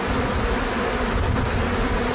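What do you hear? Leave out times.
Honey bees buzzing in flight as a steady, pitched hum.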